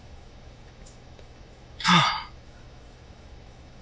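A person sighing once, a short breath out about two seconds in, over a faint steady low hum.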